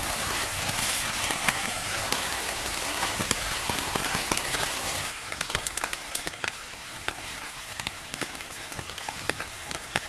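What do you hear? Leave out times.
Steady rain pattering on a nylon tarp shelter, a dense patter of small drop taps.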